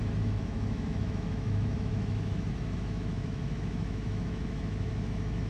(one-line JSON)
{"title": "kaub: rheinfähre - the city, the country & me: rhine ferry", "date": "2010-10-17 17:10:00", "description": "my ferry captain did the job in 2 minutes 44 seconds ;) greetz to adi w\nthe city, the country & me: october 17, 2010", "latitude": "50.09", "longitude": "7.76", "altitude": "75", "timezone": "Europe/Berlin"}